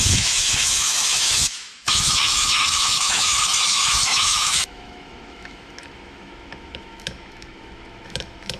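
Compressed-air spray gun hissing in two long blasts as it washes out a tractor brake housing, stopping briefly about one and a half seconds in and cutting off about four and a half seconds in. A few light metal clicks follow.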